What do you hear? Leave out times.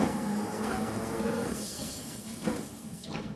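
Seaton Tramway electric tram No. 11 passing close and running away along the rails: a steady motor hum with irregular clicks of the wheels on the track, fading as it draws off.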